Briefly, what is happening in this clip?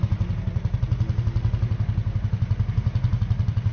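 Vintage tractor engine idling with a steady, even chugging.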